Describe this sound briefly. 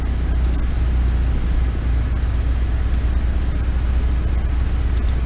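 Steady low hum with an even hiss over it, the background noise of the recording setup, with a few brief faint clicks, like a computer mouse, spread through it.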